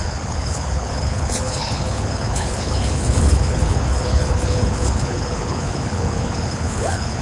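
Outdoor ambience: a steady, high-pitched chirring of insects over a low wind rumble on the microphone, with a few faint clicks.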